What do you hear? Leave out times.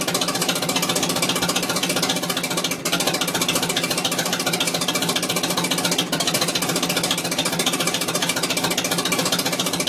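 Vintage steel-wheeled farm tractor's engine running steadily.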